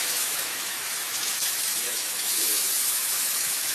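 Heavy rain falling steadily, a dense even hiss, with faint voices talking underneath.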